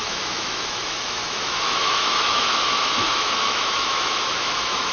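HP dv6 laptop's cooling fan running as the computer restarts: a steady hiss that grows a little louder about one and a half seconds in, with a faint whine coming up at the same time.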